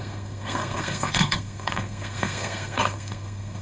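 Hands working braided Amsteel (Dyneema) rope, feeding the line through itself: faint rustling with three sharp clicks, one at about a second and a half, one just before two seconds and one at three seconds, over a low steady hum.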